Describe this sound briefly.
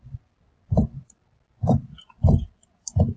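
Computer keyboard keys pressed one at a time.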